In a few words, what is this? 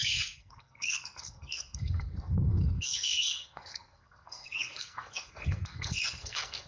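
animal calls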